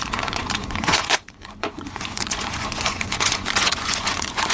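Silver metallized plastic shipping bag crinkling as it is opened and pulled back by hand. There is a louder burst of crinkling about a second in, a brief lull, then steady crackling again.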